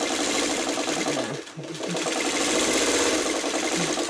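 Domestic sewing machine stitching patchwork pieces together at a steady, fast run, stopping briefly about halfway through and then sewing on.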